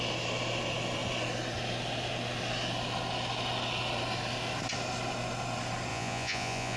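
Hand-held gas torch burning with a steady hiss while it heats a copper pipe joint for soft soldering. Two sharp clicks stand out, about four and a half seconds in and again a second and a half later.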